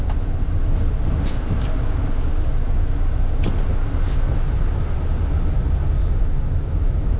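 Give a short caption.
Inside a moving city bus: steady low engine and road rumble.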